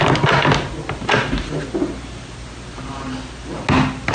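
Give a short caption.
Light clicks and clacks of a bent metal strap and a plastic lever being fitted and worked on the handle of a Kobalt cordless circular saw.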